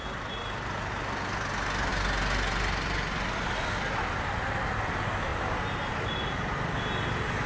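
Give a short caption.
Street traffic: vehicles running past.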